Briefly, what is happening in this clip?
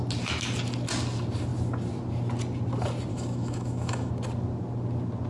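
Paper rustling as a paper cutout is handled and slipped into a brown paper bag.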